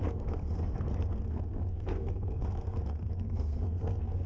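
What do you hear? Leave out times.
Mountain bike ridden over a rough dirt single track, heard through a handlebar-mounted action camera: a loud, steady low rumble of trail vibration and wind on the microphone, with frequent short knocks and rattles as the bike goes over bumps.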